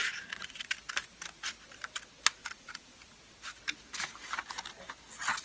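Scissors snipping through a sheet of paper: a string of faint, irregular short clicks as the blades close, with the paper rustling between cuts.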